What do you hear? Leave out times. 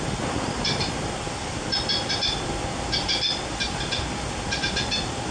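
Blue tit nestlings begging in the nest.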